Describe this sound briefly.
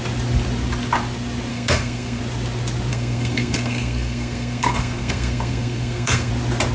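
Eggs cracked by hand one after another into a plastic mixing bowl.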